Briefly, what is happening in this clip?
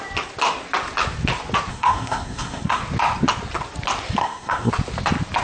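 A horse's hooves clip-clopping at a walk on concrete, a steady run of sharp hoof strikes.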